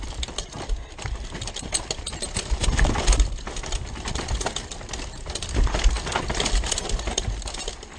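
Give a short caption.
Rockrider 540S mountain bike descending a dirt forest trail at speed: a continuous rattle and clatter of the bike over roots and bumps, with tyres on loose dirt and gusts of wind buffeting the microphone in low rumbles several times.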